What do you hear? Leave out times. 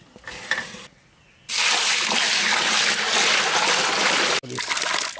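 Water being poured and sloshed: two short splashes.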